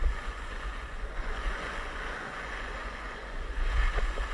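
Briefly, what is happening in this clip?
Skis sliding and scraping over groomed snow on a downhill run, a rushing hiss that swells and fades with the turns, with wind rumbling on the microphone. A few sharp knocks come through along the way.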